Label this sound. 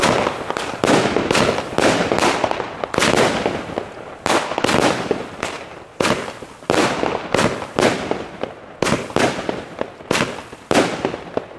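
fireworks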